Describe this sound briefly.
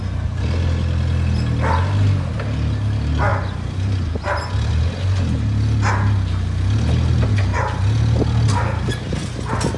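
Propane forklift engine running steadily while it raises a discarded printing machine over a steel roll-off dumpster.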